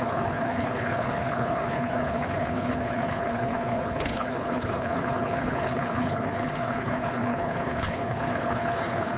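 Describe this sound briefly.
Turret lathe running steadily under cut as it machines a steel spindle part, a constant mechanical hum with a steady high tone and a few faint clicks.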